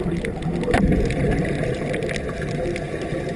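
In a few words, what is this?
scuba bubbles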